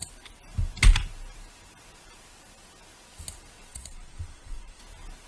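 A handful of scattered clicks from a computer keyboard and mouse, the loudest about half a second in.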